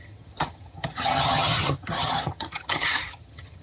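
Sliding paper trimmer cutting cardstock: a sharp click, then the cutter head scrapes along the rail through the sheet for just under a second, followed by a few lighter clicks and short scrapes.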